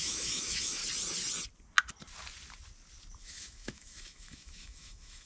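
A fastener ripped open in one long pull lasting about two seconds, ending abruptly, then a single sharp click and faint rustling of handling.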